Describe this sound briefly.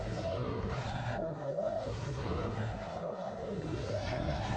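Electric motors and propellers of an FPV quadcopter whining, recorded on the quad itself. The pitch swoops up and down constantly as the throttle changes through its flips and dives, over a low rush of air on the microphone.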